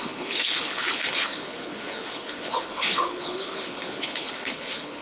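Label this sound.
rooster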